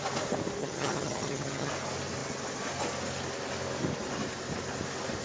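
Wind buffeting the microphone and water rushing along the hull of a sailing yacht underway at sea, with a faint steady low hum and a couple of brief knocks.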